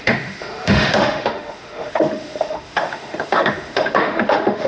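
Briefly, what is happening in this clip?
Steel hammer tapping a door hinge pin on a 1968 Chevelle's door hinge.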